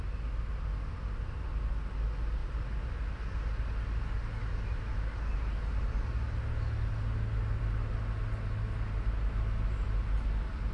Brussels, Ixelles Cemetery - Cimetière dIxelles.